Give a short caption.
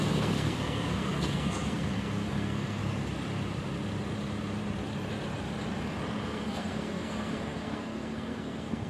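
Diesel dump truck engine running as the truck goes by on the hill climb, with a steady hum.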